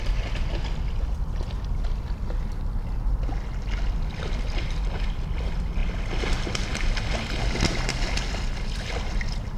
Berlin, Königsheide, Teich - pond ambience
23:09 Berlin, Königsheide, Teich
(remote microphone: AOM 5024HDR/ IQAudio/ RasPi Zero/ 4G modem)
Deutschland